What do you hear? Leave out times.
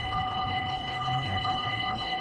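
Dutch level-crossing warning bell ringing steadily while the red light flashes and the half barriers are down.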